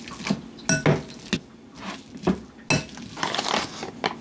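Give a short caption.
Scattered knocks and clinks of a metal potato masher and a silicone spatula against a glass mixing bowl as sweet potato dough is mashed and mixed.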